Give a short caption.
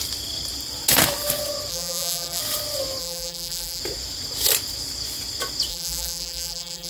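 Several sharp, irregularly spaced snaps as plant stems are broken or cut off while crops are picked by hand in a hillside field. Behind them runs a steady high-pitched chorus of crickets or cicadas.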